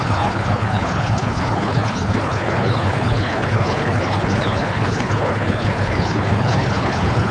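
Outdoor ambience: many short, high bird chirps scattered over a steady low hum.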